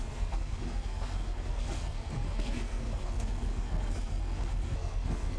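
Steady low rumble of a KiHa 40/47-series diesel railcar, heard inside its passenger cabin.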